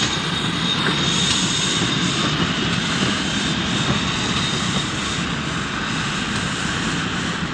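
Model railway train running on the layout: a steady whirring with a thin high whine and no rail-joint clicks, easing off slightly towards the end.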